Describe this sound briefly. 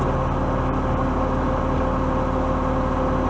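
Garbage truck's diesel engine idling steadily while the truck stands still.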